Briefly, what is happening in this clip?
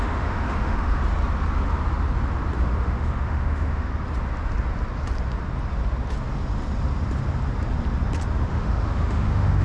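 Steady road traffic on a multi-lane city street: a continuous low rumble of car engines and tyres.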